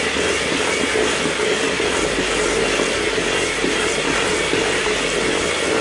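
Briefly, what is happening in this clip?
Hamilton Beach electric hand mixer running steadily, its beaters creaming butter and sugar in a stainless steel bowl.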